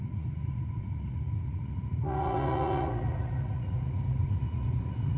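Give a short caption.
Diesel freight locomotives approaching, their low engine rumble growing louder.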